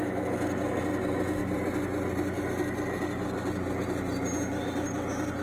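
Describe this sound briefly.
Large-scale garden model train running across a metal truss bridge: a steady rumble of wheels on track that gradually fades as the train moves away, over a steady low hum.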